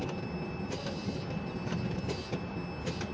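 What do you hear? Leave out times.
Ship-to-shore container crane's machinery running, heard in the operator's cab: a steady low drone with a faint high steady tone and scattered light clicks and ticks.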